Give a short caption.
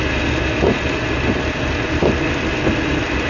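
Car cabin noise while driving on a wet road: a steady low rumble of tyres and engine.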